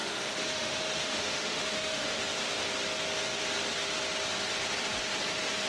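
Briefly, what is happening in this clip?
A machine running steadily: a constant two-note whine over an even rushing noise.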